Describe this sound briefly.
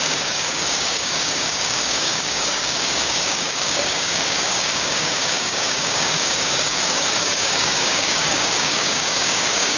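Heavy rain pouring steadily onto brick-tiled paving and walls: a dense, even hiss with no let-up.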